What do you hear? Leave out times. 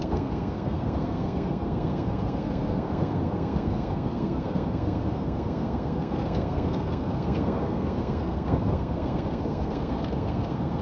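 Milan Mk4 velomobile rolling at about 35 km/h: a steady rush of wind noise on the microphone mixed with tyre noise on the road.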